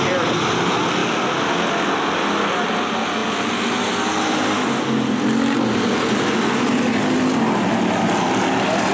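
Hobby stock race cars' engines running hard on a dirt oval, a loud, steady racket, with the engine note swelling and bending up and down as cars pass close by mid-way through.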